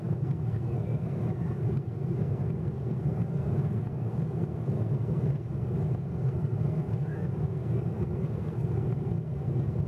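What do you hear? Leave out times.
Steady low drone inside the cabin of a Boeing 777-300ER in the climb near cruise altitude, from its GE90-115B engines and the rush of air past the fuselage.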